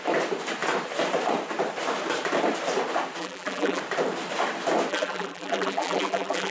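A hand wrench working the metal fittings around the injectors of a small diesel engine: a steady run of quick, irregular clicks and clinks, several a second, that cuts off suddenly at the end.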